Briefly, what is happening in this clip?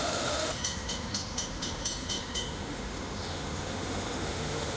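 Miniature ride-on railway trains running: a small locomotive's motor whines.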